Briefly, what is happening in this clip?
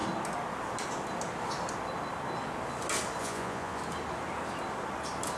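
Scattered light clicks and knocks from hands handling a tennis racquet stringing machine and its tools.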